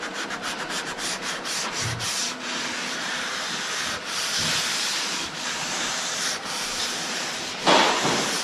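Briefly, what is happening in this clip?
Sandpaper rubbed by hand over cured fibre polyester body filler on a car panel, in quick back-and-forth strokes.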